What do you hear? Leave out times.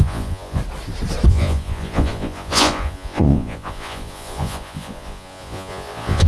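A few scattered knocks and clicks.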